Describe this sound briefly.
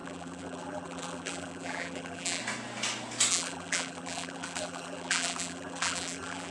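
Metal pans and utensils clattering in a commercial pizza kitchen: scattered knocks and clanks.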